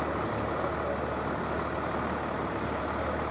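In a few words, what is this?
truck engine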